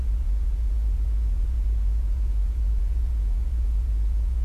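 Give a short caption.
A steady low hum with a layer of hiss, unchanging throughout.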